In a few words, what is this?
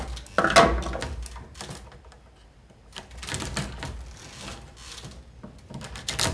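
wicker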